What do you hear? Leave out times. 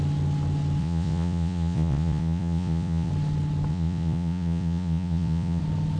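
Motorboat engine running steadily at towing speed.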